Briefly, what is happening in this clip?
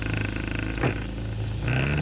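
A motor scooter's small engine heard from on board.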